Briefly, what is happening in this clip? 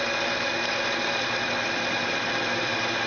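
Grizzly G4003G gear-head lathe running steadily with a whine of several held tones, its spindle turning a metal bolt blank while a turning tool cuts the shank down to a shoulder.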